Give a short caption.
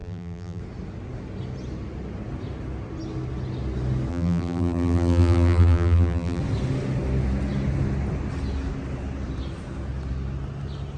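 Outdoor street ambience.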